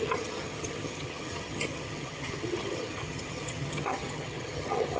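A few faint, light clicks and taps, about four in all with the last two the loudest, from a paintbrush and small plastic poster-paint jars being handled while the brush is dipped into the paint.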